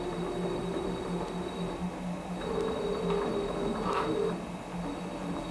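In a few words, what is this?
robot arm motor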